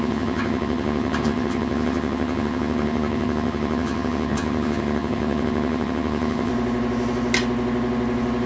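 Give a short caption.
A steady machine hum holding one pitch with several overtones, broken now and then by short, sharp clinks and taps of small metal parts being handled on an engine block: about ten light strikes, spread out.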